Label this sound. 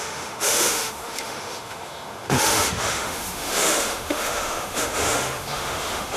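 breathing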